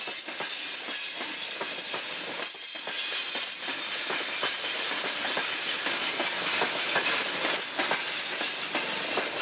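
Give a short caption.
Freight wagons (open gondolas and hopper cars) rolling past close by: a steady rumble of wheels on rail, with repeated clicks as the wheelsets cross rail joints.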